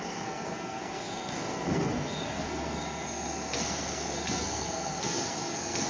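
Welding positioners' electric gear drives running as their worktables tilt and turn, a steady mechanical whine with several held tones. A thump comes about one and a half seconds in.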